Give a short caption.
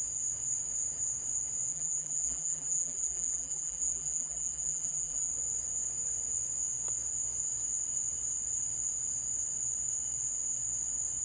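Night insect chorus: a steady, shrill trill.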